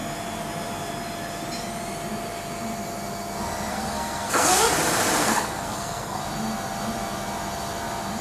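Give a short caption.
Deckel Maho DMC 60 U machining centre cutting under flood coolant: a steady spindle whine over the hiss of coolant spray, with faint higher tones gliding up now and then.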